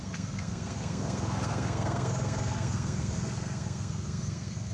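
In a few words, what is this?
vehicle engine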